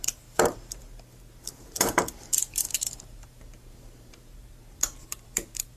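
Curved-jaw locking pliers clicking and clinking against a plastic toy figure's shoulder joint as they squeeze a pin flush: scattered small sharp clicks, with a cluster a little over one and a half seconds in and a few more near the end.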